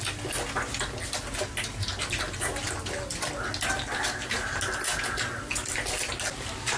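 Several piglets slurping and lapping liquid feed from a round metal basin, a dense run of wet smacks and clicks.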